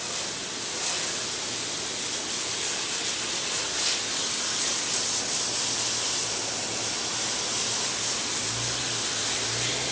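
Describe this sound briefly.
A hose spray wand hissing as it jets water into the fins of a Polaris RZR radiator, rinsing out coil cleaner and mud.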